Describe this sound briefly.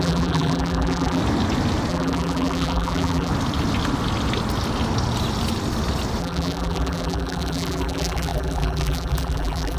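Fountain water pouring and trickling steadily from a water-table fountain.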